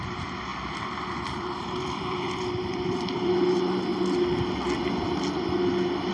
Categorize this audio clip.
Sound effects > Vehicles